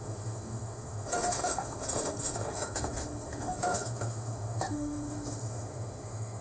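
Sauce bubbling at a boil in a stainless steel pot, then a metal ladle stirring it, clinking and scraping against the pot with two louder knocks, from about a second in until a little past halfway.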